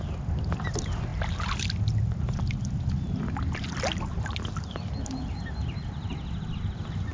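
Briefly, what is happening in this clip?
Kayak paddle strokes: the blade dipping and water splashing and dripping off it at irregular intervals. Under them is a steady low wind rumble on the microphone.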